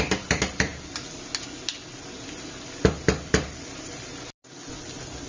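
Sausages, onion and garlic sizzling steadily in hot oil in a non-stick frying pan, with wooden spatulas clacking against the pan in two short spells of stirring, near the start and about two and a half seconds in. The sound drops out for a moment near the end.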